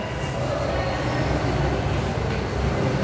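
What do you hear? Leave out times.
Steady low rumble and hum of background noise, without clear breaks or strokes.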